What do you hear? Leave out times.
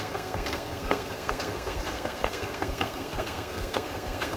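Epson EcoTank ET-8550 printer's internal mechanism running during its initial ink charge, pulling ink into the printhead: a fast, rhythmic mechanical whirring and ticking. It starts quieter.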